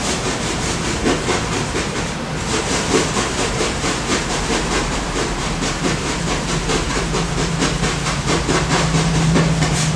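Paintbrush scrubbing oil paint onto a sanded gesso-primed canvas in quick back-and-forth strokes, a rhythmic scratchy hiss of several strokes a second.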